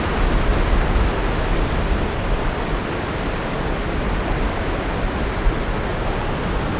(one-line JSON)
{"title": "Taitung City, Taiwan - Sound of the waves", "date": "2014-01-15 16:09:00", "description": "At the beach, Sound of the waves, Zoom H6 M/S, Rode NT4", "latitude": "22.74", "longitude": "121.15", "timezone": "Asia/Taipei"}